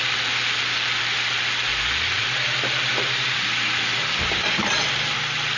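Seasoned chicken breast strips sizzling steadily as they brown in a nonstick frying pan, with a few light clicks about four and a half seconds in.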